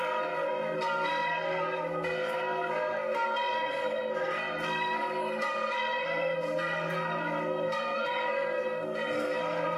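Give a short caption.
Church bells swinging in full peal (volée), their clappers striking in a continuous, overlapping run of strokes over a sustained ringing hum. The tower holds three swinging bells, tuned D#, A# and B.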